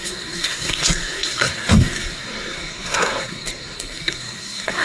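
A few faint, scattered knocks and ticks, with one louder thud about two seconds in.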